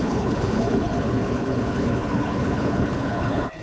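A vintage HTM tram rolling past close by: a steady, loud rumble of wheels on the rails. Near the end the sound cuts off suddenly to a much quieter background.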